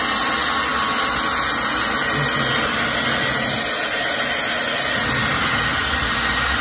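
Dyson Supersonic-style hand-held hair dryer running at a steady speed: an even rush of blown air.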